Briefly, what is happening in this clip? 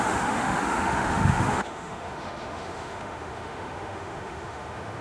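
Bombardier Global Express business jet on low final approach: its twin turbofan engines make a loud, steady jet roar.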